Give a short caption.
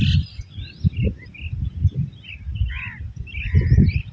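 Several birds chirping and calling in short, overlapping calls and whistles.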